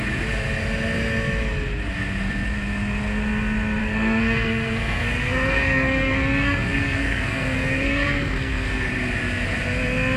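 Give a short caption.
Kawasaki Z900's inline-four engine through a full Akrapovic exhaust, heard on board while riding. The revs climb and drop again and again with throttle and gear changes.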